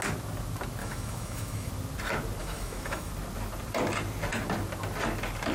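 A handful of faint, sharp plastic clicks and taps from handling a dryer's control-panel wiring connectors and wires as they are pushed home and tucked into their retainers. The sharpest clicks come about half a second in and just past halfway.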